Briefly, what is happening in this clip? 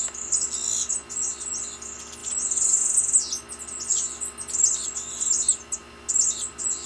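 Small finches singing in an aviary.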